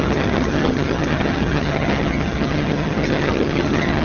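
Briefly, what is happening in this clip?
A British Rail Class 66 diesel-electric locomotive passes close by.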